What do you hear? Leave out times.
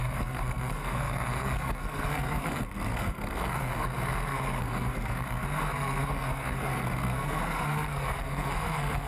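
Motor of a large radio-controlled racing catamaran, recorded on board.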